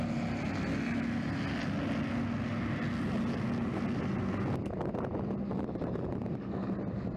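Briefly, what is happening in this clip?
Offshore powerboats' V8 inboard engines running hard at speed as the boats pass, one after another. The exhaust note is loud and steady, and its pitch shifts from boat to boat.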